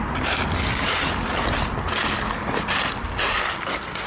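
Footsteps crunching on dry leaves, about five steps at a walking pace.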